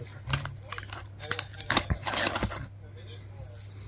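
Handling noise as pliers are drawn out of a nylon tool pouch: fabric rustling and a few light clicks of metal tools. The longest, scratchiest rustle comes about halfway through.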